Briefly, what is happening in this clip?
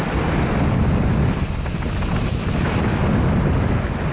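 Wind buffeting the microphone: a continuous low rumble that swells and eases with the gusts.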